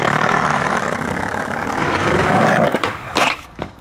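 Skateboard wheels rolling over concrete with a steady rumble that swells, then a couple of sharp clacks about three seconds in as the board hits the ground.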